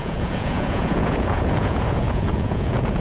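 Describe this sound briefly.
Passenger train running, heard from its open doorway with wind buffeting the microphone.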